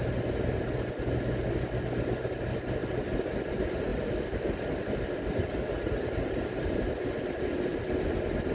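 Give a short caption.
Car driving along a highway: steady tyre and engine noise heard inside the cabin.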